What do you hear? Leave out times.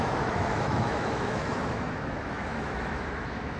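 Road traffic.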